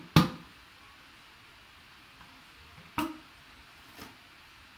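Hollow knocks of a poster tube being handled: two quick knocks at the start, one more about three seconds in, and a faint one shortly after.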